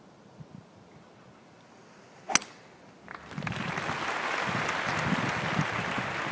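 A golf driver striking a ball off the tee: one sharp crack about two and a half seconds in. About a second later a loud, steady rushing hiss sets in and runs on until just before the end.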